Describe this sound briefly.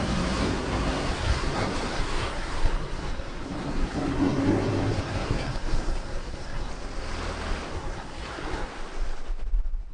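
Inflatable dinghy's outboard motor running under way through chop, with water rushing and splashing along the hull and wind buffeting the microphone.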